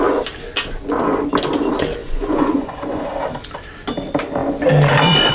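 Stainless steel popcorn kettle being handled and fitted into the popcorn machine: scattered metal knocks and clinks, with a short ringing clink near the end.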